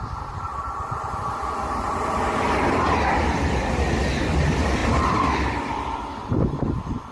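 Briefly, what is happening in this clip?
A regional multiple-unit passenger train passing through at speed.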